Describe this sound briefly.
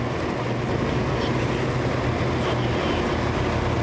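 Small electric circulator fan running with a steady whir and low hum while a freshly baked waffle is held against it to cool.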